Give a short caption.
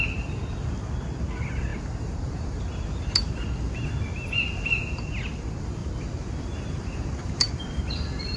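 Birds calling in mangroves: short chirping phrases repeated in four groups, over a steady low rumble.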